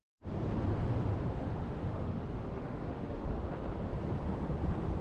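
Sea surf breaking on a rocky shore, a steady rush mixed with wind buffeting the microphone; it cuts in suddenly after a brief silence near the start.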